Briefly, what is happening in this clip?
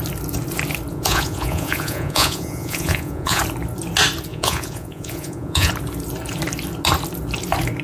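Raw chicken pieces being mixed through a thick yogurt and spice marinade.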